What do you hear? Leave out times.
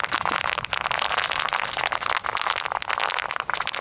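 Bubble wrap, laid several layers thick, popping under a pickup truck's tire as it rolls slowly over it: a rapid, continuous crackle of many small pops.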